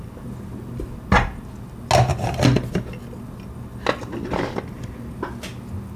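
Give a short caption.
Small sharp clicks and taps of steel tweezers and small tools on a bench and a plastic parts tray, scattered irregularly.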